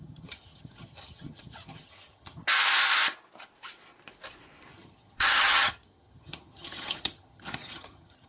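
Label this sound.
steam cleaner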